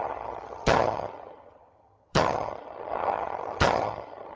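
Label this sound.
pistol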